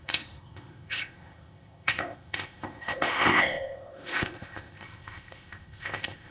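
Scattered metal clinks and knocks as a brake caliper bracket and its bolts and tools are handled and set down on a concrete floor, the loudest about halfway through.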